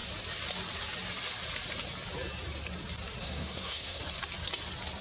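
Steady high-pitched drone of insects in tropical forest, with a low rumble underneath and a few faint ticks.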